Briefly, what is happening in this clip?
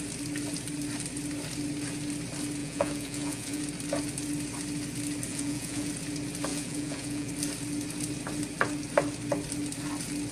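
Fried rice with scrambled egg sizzling in a nonstick frying pan while a wooden spoon stirs and scrapes through it, with scattered light clicks of the spoon against the pan. A steady low hum runs underneath.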